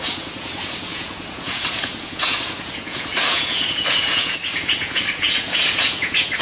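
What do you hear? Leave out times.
Small birds chirping repeatedly with short, high, falling calls, over scattered short knocks.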